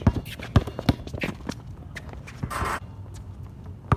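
Basketball dribbled hard on an outdoor court: three loud bounces in the first second or so and one more near the end. Between them come sneaker squeaks, scuffs and footsteps as two players drive toward the hoop, with a short hissing scrape about three seconds in.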